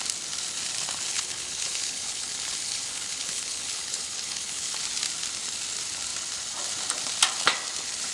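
T-bone steaks sizzling on a hot gas grill grate in a wire grilling basket: a steady hiss with small crackles, and two sharper pops close together near the end.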